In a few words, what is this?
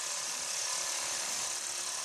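grinder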